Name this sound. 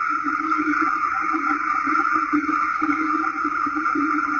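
drone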